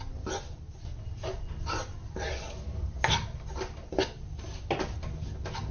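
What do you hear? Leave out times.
Steel spoon scraping and knocking against a nonstick kadhai as crumbly besan is stirred and pressed while it roasts in ghee, in irregular strokes with sharper clicks.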